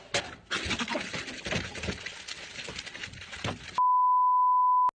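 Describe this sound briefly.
Fast, messy wet chomping and slurping as a man eats into a watermelon face-first.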